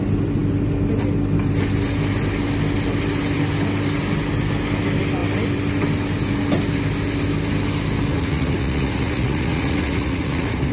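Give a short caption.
Steady running of heavy construction machinery's diesel engine.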